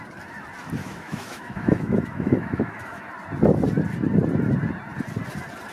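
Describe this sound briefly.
A large flock of snow geese calling: a dense, continuous chorus of many honking voices, with nearer individual calls rising out of it now and then.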